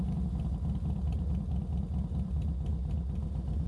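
A 2005 Harley-Davidson Fat Boy's carbureted Twin Cam 88 V-twin idling through Vance and Hines Straight Shot exhaust, a steady pulsing idle. It is running on a little choke after a cool start.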